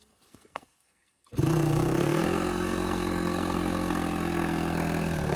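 Off-road motorcycle engine starting abruptly about a second in, its revs climbing and then held steady and high, easing off near the end, as the bike is worked through deep mud.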